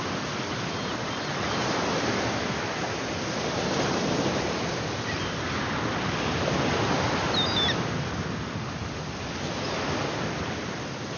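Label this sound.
ocean waves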